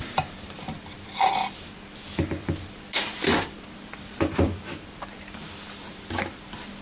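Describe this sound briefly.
Workshop parts being handled.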